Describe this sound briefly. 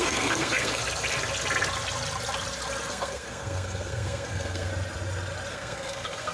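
Toilet flushing.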